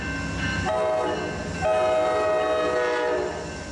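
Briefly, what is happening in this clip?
Amtrak P42DC Genesis diesel locomotive sounding its horn in about a dozen blasts, some short and some long, while a bell rings steadily.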